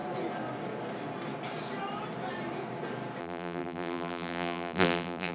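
Background chatter of other diners in a restaurant, a steady indistinct murmur of voices, with one sharp clatter about four and a half seconds in and a smaller one just after.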